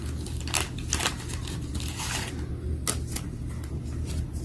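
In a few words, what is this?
trading cards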